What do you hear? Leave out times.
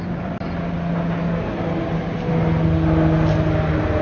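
Toyota Rush SUV driving up and coming to a stop, its engine and tyres growing louder as it nears.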